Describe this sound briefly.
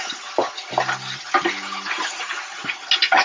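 Beef chunks and pork ribs sizzling as they brown in a stainless steel stockpot, stirred with a wooden spatula that knocks and scrapes against the pot many times.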